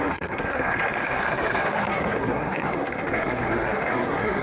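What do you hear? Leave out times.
Edges scraping and sliding over firm groomed snow through a run of turns.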